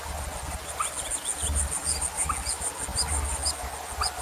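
Insects trilling in a steady, high-pitched pulsing drone, with short bird chirps every second or so and an uneven low rumble underneath.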